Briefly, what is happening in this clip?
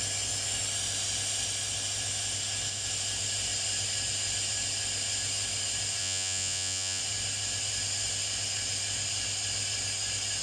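Canadian National diesel-electric freight locomotives idling: a steady low engine hum with a rapid pulse, with a high-pitched whine and hiss over it.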